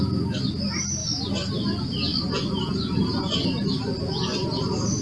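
Foraging bees buzzing with a steady low hum, while songbirds chirp and twitter repeatedly in high, quick, sweeping notes over it.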